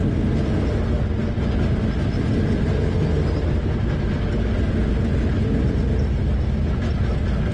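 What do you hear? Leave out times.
Dirt late model race car's V8 engine running steadily at low speed, about 28 mph, heard from inside the open cockpit together with road and wind noise.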